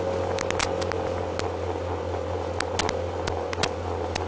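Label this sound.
dash camera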